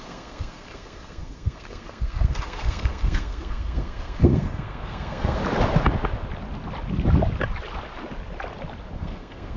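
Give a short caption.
Wind buffeting the microphone over small waves washing onto a sandy beach.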